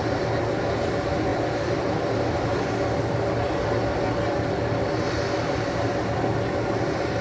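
Steady engine drone of a fire engine running, with an even rushing noise underneath.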